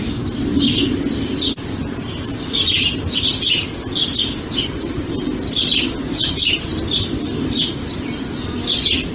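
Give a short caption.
Small birds chirping faintly.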